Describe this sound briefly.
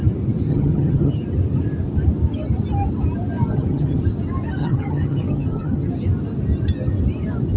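Airliner cabin noise on descent with the flaps extended: a steady low rumble of engines and airflow, with a few faint clicks.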